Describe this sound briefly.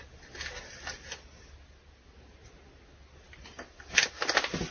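Small plastic bag of chunky glitter being handled and crinkled while glitter is shaken into a plastic cup.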